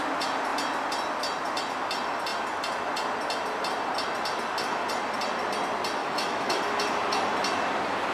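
Distant approaching freight train led by GE diesel locomotives: a steady, even noise. A fast, even high ticking, about three or four a second, runs alongside and stops about seven and a half seconds in.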